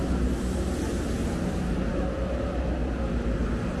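Busy pedestrian street ambience: a steady, loud low rumble with faint snatches of distant voices.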